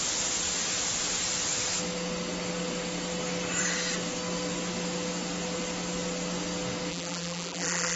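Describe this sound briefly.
Multicam MG205 CNC router running.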